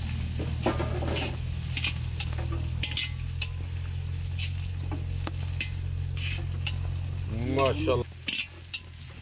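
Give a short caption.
Sliced onions sizzling as they fry in hot oil in a large iron karahi, with a long-handled metal slotted spoon stirring them and clinking and scraping against the pan.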